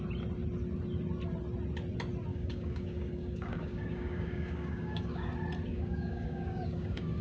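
A rooster crowing, one long drawn-out call starting about three and a half seconds in, over a steady low background noise with scattered small clicks.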